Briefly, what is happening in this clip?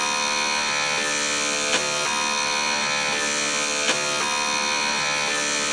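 Floppy disk drives and stepper motors buzzing sustained notes of a quiet, slow passage.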